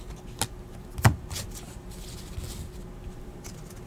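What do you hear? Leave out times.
Trading cards being handled and flipped through, with scattered sharp taps and clicks.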